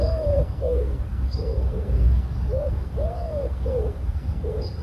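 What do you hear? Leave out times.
A bird calling at the lakeside.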